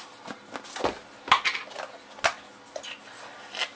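Salt being shaken from a plastic tub over a plastic bowl of cut potatoes: a handful of irregular short taps and rattles with light rustling between them.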